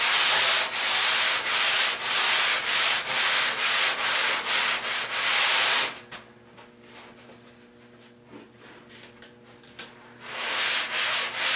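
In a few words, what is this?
sanding block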